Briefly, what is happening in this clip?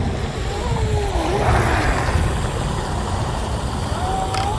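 Small electric RC hydroplane with a brushless motor running out on the water, heard faintly at a distance, its pitch rising and falling with the throttle over a steady low outdoor rumble.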